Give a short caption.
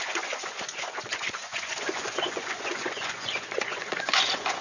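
A mixed flock of pigeons and free-range chickens: wings flapping, with many small clicks and scuffles of pecking at feed and scratching on the ground.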